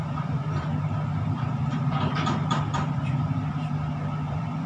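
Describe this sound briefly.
Steady low machine hum inside a tower crane cab, with sharp clicks or taps coming in runs.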